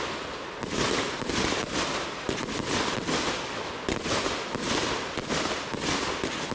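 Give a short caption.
Professional fireworks display.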